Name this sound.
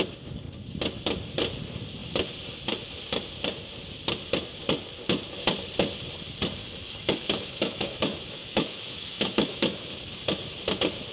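fireworks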